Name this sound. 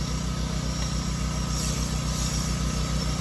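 carpet extractor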